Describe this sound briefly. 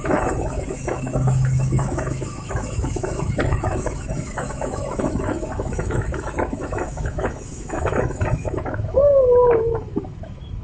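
Vehicle running through a road tunnel: a low steady hum with dense rattling and clicking.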